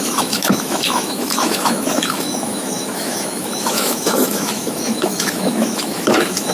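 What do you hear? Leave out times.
Close-up eating sounds: chewing and slurping noodles, with a few sharp clicks of a fork and cup.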